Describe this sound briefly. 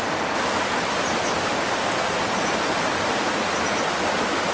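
Rushing mountain stream tumbling over rocks in white-water cascades.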